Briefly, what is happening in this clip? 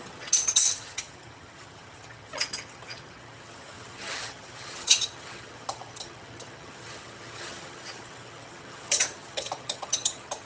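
Scattered small clicks and metal taps of pliers working on a toilet's angle valve fitting and a plastic inline water-filter housing while a bidet supply line is connected, over a faint steady low hum.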